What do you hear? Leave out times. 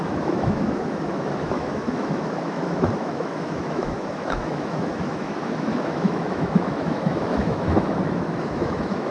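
Sea washing and splashing against the rocks below, with wind buffeting the microphone. A few faint clicks stand out briefly.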